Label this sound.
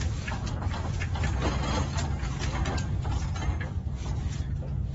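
outdoor ambience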